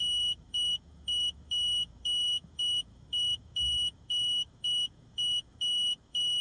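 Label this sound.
LPG switch buzzer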